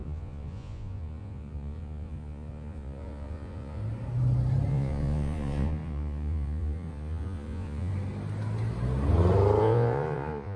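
Two twin-turbo V8 cars, an Audi RS6 Avant and a BMW M6 Gran Coupé, idling and then driving off one after the other. The first grows louder about three and a half seconds in as it pulls away. The M6 accelerates off about nine and a half seconds in, with an engine note that rises and then falls; this is the loudest moment.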